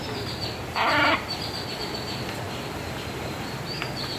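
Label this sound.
parrot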